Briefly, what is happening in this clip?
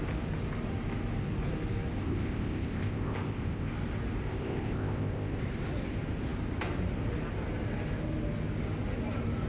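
Supermarket ambience: a steady low hum under faint, indistinct voices of other shoppers, with a few light clicks.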